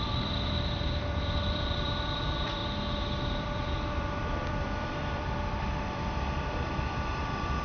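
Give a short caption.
Hydraulic power unit of a scissor car lift, its electric motor and pump running steadily under load as the platform rises: a steady hum with several fixed tones.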